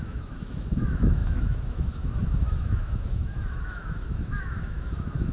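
A cat licking lickable paste treat from a squeeze tube, with uneven wet smacking and lapping. Short high squeaks repeat through it, roughly once or twice a second.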